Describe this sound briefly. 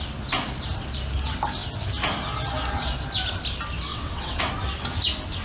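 Ducklings peeping on and off while they paddle and splash in a metal basin of shallow water.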